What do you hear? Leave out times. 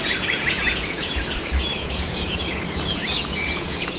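Birds chirping.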